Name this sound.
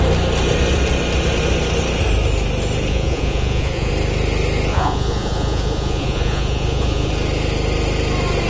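lawn mower engine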